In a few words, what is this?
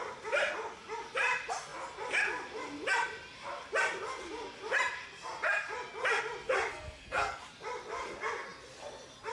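dog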